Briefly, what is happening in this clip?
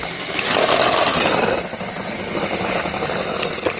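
Battery-powered Trackmaster toy train running on plastic track: a steady thin motor whine with runs of rapid, regular clicking.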